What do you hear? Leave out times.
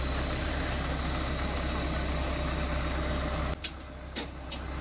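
Fire truck engine running steadily at a low hum while it drives the aerial ladder platform.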